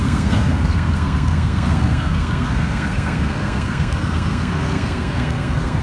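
Steady low outdoor rumble with no distinct event, only a few faint ticks.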